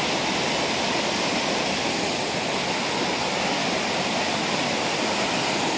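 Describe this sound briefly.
Whitewater of a rocky forest stream rushing down a cascade over sandstone ledges: a steady, full rushing noise with no pauses.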